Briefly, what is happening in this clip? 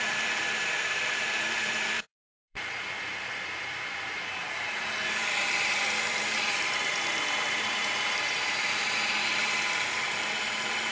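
TOS FN20 milling machine under CNC control.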